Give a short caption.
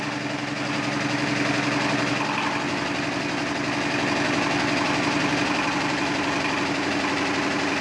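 Water-cooled generator-set engine running steadily at speed while the generator puts out about 220 volts.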